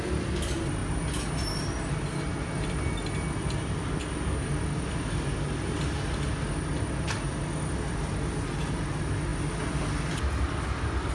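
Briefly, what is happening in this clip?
Automatic taftoon bread machine running: a steady low mechanical rumble with a faint high whine, and a few sharp clicks scattered through.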